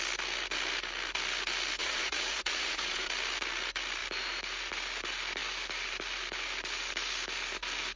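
Spirit box radio sweeping the AM band in reverse: a steady hiss of static broken by frequent clicks as it jumps from station to station.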